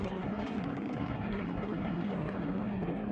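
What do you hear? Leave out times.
Lockheed Martin F-35 fighter's Pratt & Whitney F135 turbofan running in afterburner, loud jet noise with no break.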